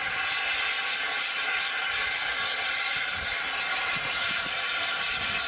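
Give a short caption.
Andrew Barclay 0-4-0 saddle-tank steam locomotive standing with steam hissing loudly and steadily.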